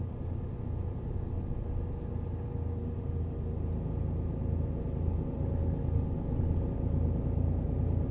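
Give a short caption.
Mercedes-Benz O 530 Citaro city bus's rear-mounted diesel engine running, heard from inside the passenger cabin.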